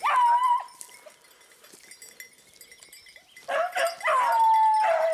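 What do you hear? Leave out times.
Beagles baying in bouts of short yelps and long drawn-out bays: a pack giving tongue while tracking a hare.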